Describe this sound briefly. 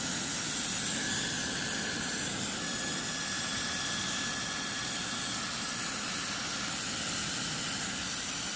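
Dyson hair dryer blowing: a steady rush of air with a faint high whine.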